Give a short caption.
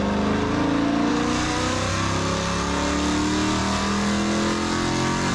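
A car engine running hard and revving.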